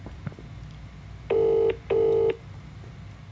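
Outgoing-call ringback tone from a smartphone on loudspeaker, in the British double-ring pattern: one pair of short rings about one and a half seconds in, as the call rings waiting to be answered.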